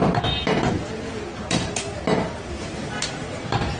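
Meat chopping: about eight sharp, irregular knocks of a blade striking a wooden chopping block.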